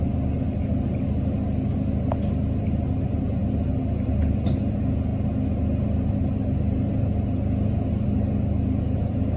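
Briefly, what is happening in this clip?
Articulated city bus running, its engine and road rumble heard from inside the passenger cabin.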